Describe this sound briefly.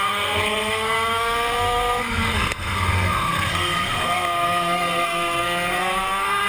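Yamaha KT100 two-stroke kart engine at racing speed, heard onboard.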